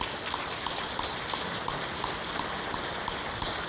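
A steady rhythm of short, sharp knocks, about three a second, stopping just before the end.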